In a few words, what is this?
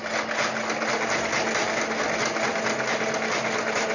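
sewing machine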